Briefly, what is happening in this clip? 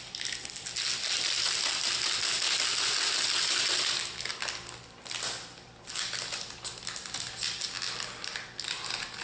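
Foil wrapper of a Magic: The Gathering booster pack crinkling as it is torn open by hand.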